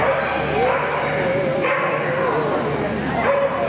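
A dog whining and yipping in one long, wavering high-pitched cry lasting about three seconds, broken briefly near the middle.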